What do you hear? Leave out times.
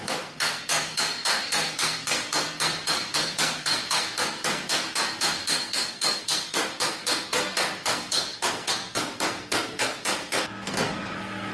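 Hammer and dolly working the steel rear quarter panel and wheel arch of a Mk2 Ford Escort.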